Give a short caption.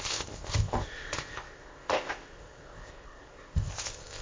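Trading-card box being opened and foil card-pack wrappers crinkling and tearing, in irregular bursts of rustling and scraping with a few sharp clicks.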